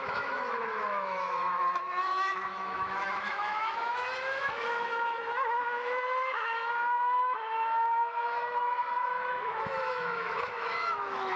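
2013 Formula One cars' 2.4-litre V8 engines at high revs. The pitch falls early as a car brakes and downshifts, then climbs in a series of steps as it accelerates up through the gears, and drops again near the end under braking.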